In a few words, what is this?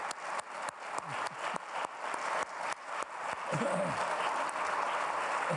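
applause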